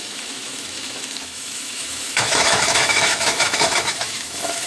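Sliced mushrooms frying in a pan with a steady sizzle. About two seconds in the pan is shaken and the mushrooms are tossed, giving a loud clatter and a louder sizzle for about two seconds.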